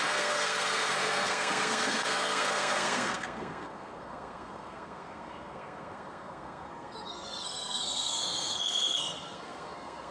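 Loud noise with a steady drone that stops abruptly a little over three seconds in. Then comes the quieter steady hum of an electric regional train approaching, with a brief high squeal at about eight seconds.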